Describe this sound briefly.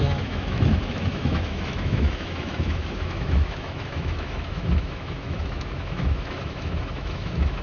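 Rain falling on a car, heard from inside the cabin, over a steady low rumble of the car on the road.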